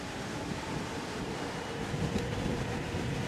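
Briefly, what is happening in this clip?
Wind rushing over the microphone, growing steadily louder as a 72V Stealth Bomber-style electric bike accelerates hard at full throttle, with a faint steady whine underneath.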